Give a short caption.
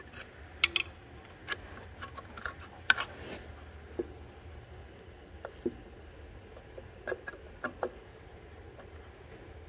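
Scattered light metallic clicks and clinks of a socket extension on bolts and of a bolted side cover being worked loose and lifted off a Caterpillar RD-4 engine.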